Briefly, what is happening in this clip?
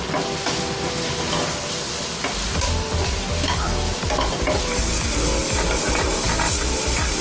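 Sliced onions and curry leaves frying in hot coconut oil in a kadai, sizzling steadily while a wooden spatula stirs and scrapes them, with many small clicks of the spatula against the pan.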